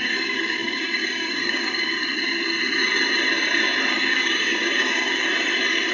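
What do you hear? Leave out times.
Gas brazing torch burning steadily with its flame on a refrigerator compressor's pipe joint, heating it for brazing.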